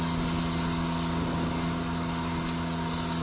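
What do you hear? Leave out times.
Ranger MN-F2000 diesel vacuum street sweeper working, its diesel engine and suction system running at a steady speed with a constant hum. It sweeps along the curb.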